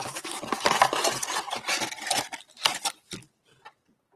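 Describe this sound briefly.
Plastic shrink-wrap being torn and crinkled off a trading-card blaster box, its cardboard flaps pulled open and a card pack torn open, in irregular bursts of crinkling and tearing with short pauses between.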